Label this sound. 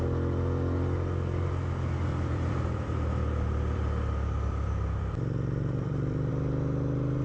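motorcycle exhaust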